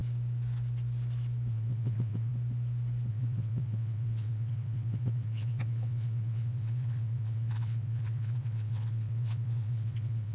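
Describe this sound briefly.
A steady low hum, with faint scattered rustles and light ticks from hands handling lace, paper and a glue bottle.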